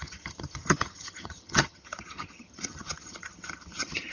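Fingertip rubbing toothpaste over a dive mask's tempered glass lens to scrub off the factory film: faint, irregular clicks and rubbing of skin on glass and on the mask frame, with a brief squeak near the end.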